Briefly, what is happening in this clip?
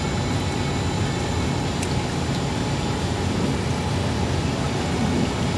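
Steady background noise of running aquarium equipment, the pumps and water flow of the tanks.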